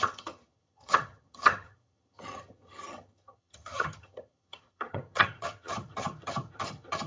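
Kitchen knife chopping red onion on a wooden cutting board. A few separate cuts come first, then from about five seconds in a quick, even run of chops, about five a second.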